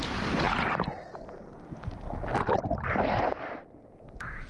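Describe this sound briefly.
Broken wave water rushing and splashing around a surfboard, mixed with wind buffeting an action camera's microphone.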